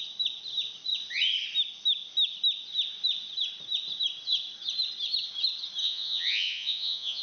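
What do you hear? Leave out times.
A brood of newly hatched Light Brahma chicks peeping nonstop, many rapid high cheeps overlapping, with some louder calls that fall in pitch. A few short knocks come through.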